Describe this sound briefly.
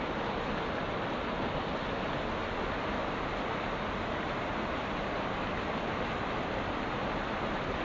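Creek water running over rocks, a loud, steady, unbroken noise.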